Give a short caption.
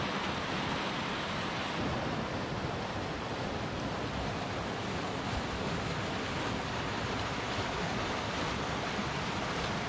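Whitewater river rapids rushing steadily over boulders, a continuous loud hiss of water.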